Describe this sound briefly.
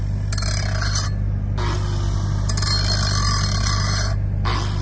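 Handheld angle grinder working a steel pipe end in short passes: bursts of grinding hiss against the metal, with the motor's whine falling away each time the trigger is let go and the disc spins down. A steady low hum runs underneath.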